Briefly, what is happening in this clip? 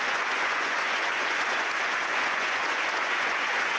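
Audience applause after a concert band performance, steady clapping throughout.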